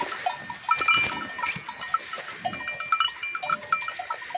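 Bells on grazing Simmental cows clinking irregularly as the cows move and crop grass: many short ringing notes at several different pitches, overlapping.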